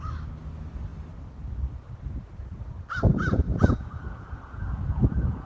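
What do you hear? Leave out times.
Crows cawing in short runs of two to five caws, several times over.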